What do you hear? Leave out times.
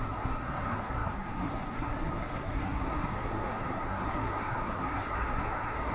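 Motorcycle engine running at road speed under a steady rush of wind noise.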